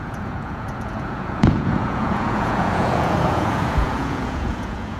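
A single sharp bang of an aerial firework shell bursting about one and a half seconds in. A car passes close by over the next few seconds, rising and fading, with a faint thud near the end.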